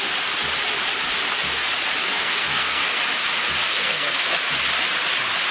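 Small waterfall pouring down a rock face and splashing into a pool, a steady rushing noise.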